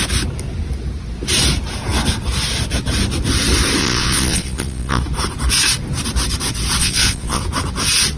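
Wax crayon rubbing across paper in a series of faint, irregular strokes.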